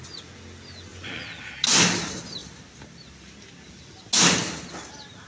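Two sharp, loud knocks about two and a half seconds apart, each dying away over about half a second, with faint high chirps in between.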